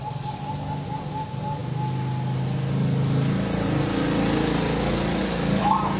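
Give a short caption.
Caged zebra dove (perkutut) cooing.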